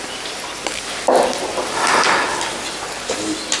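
A quiet pause in a large room, with a few faint clicks and small handling knocks and a brief muffled sound about a second in.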